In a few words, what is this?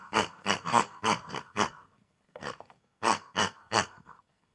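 pig oink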